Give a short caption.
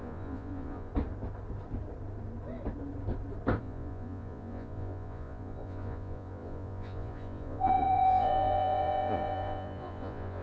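Inside a Bombardier NGT6 tram standing at a stop: a steady low hum from the tram, with scattered knocks and passengers' steps.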